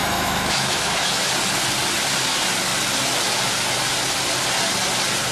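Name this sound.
excavator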